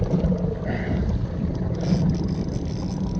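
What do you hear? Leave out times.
Small offshore fishing boat at sea: a steady low rumble of motor and water, with brief faint clicks now and then.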